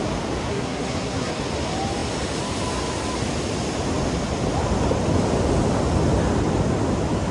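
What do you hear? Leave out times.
Ocean surf breaking on a sandy beach.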